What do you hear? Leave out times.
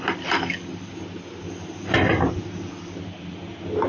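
Soaked rice tipped from a bowl into a metal pot of boiling water.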